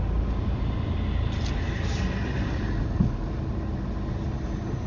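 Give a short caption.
Car interior with a low engine and road rumble, quiet while stopped.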